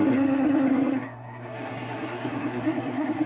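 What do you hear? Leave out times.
Wood lathe running with a turning tool cutting into a spinning Osage orange blank, a fast rattling cut over a steady motor hum.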